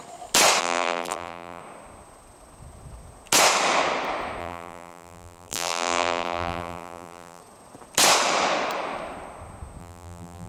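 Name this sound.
pistol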